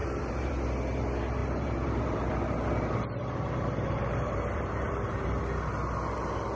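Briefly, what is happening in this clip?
Rumble of a nearby road vehicle passing, with wind on the microphone.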